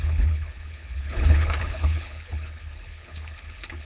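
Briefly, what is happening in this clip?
Jeep Wrangler JK crawling through a rocky creek: a steady low rumble with water splashing and gurgling around the tires. Sharp knocks come a few times.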